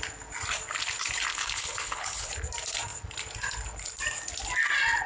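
Plastic bag crinkling as a hand grips and squeezes it over a bowl, a dense crackle that fades about four seconds in. A short voice follows near the end.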